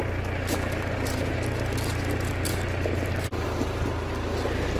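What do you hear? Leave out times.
Steady low outdoor rumble with a hiss over the microphone and a few faint clicks.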